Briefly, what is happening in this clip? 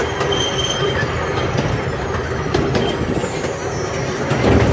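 Miniature park train riding its track.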